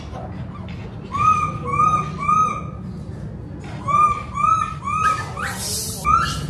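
A monkey gives short, high, arched calls: three in quick succession, a pause, three more, then one more. Two bursts of hissing noise come near the end.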